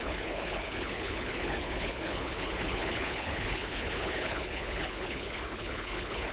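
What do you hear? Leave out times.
Steady rushing wind and handling noise with some mechanical rattling.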